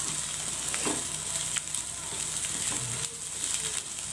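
Sliced onions sizzling in hot oil in a kadai with a steady hiss, stirred with a spatula that scrapes the pan a few times.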